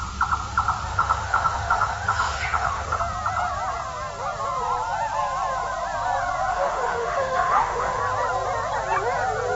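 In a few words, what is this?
wolf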